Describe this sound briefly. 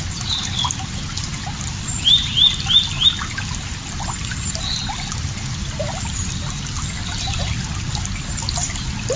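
Running creek water with a steady low rush.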